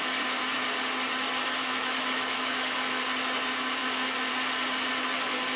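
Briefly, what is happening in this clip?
An old metal lathe starting up and running steadily: a constant motor-and-gear hum with a broad whirring hiss over it, unchanging throughout.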